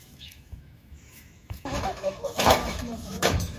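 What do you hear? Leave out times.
A domestic chicken clucking. Several sharp clinks and scrapes come from a metal skimmer on metal serving plates and a pot.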